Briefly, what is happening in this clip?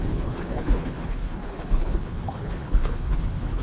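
Wind buffeting the camera microphone in gusty low rumbles, over a faint steady wash of stream water, with a few small ticks.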